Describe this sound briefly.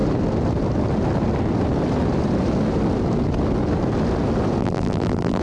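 Caterham 420R's Duratec four-cylinder engine accelerating hard.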